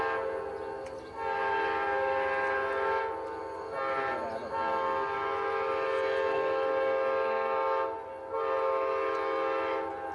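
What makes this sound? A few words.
train horn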